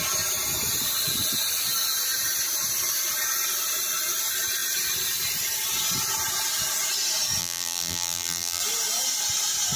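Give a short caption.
Steam tank locomotive No. 7109 standing in steam, with a steady hiss of escaping steam.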